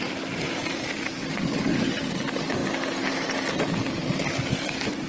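Bicycle tyres rolling over a dirt and gravel road: a steady rough noise full of small clicks and rattles.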